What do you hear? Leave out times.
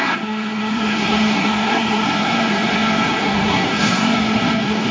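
Track maintenance machines rolling past on the rails, engine and wheel noise.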